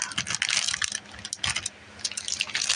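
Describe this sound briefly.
Plastic toy package being handled and opened.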